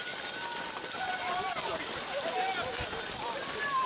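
A large pack of runners moving off together: many quick footsteps on pavement under a babble of voices and calls.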